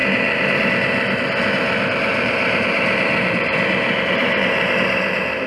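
Diesel locomotive engine sound of an EMD E8 passenger unit running steadily with a constant hum and hiss. Near the end the hiss fades and the sound gets a little quieter.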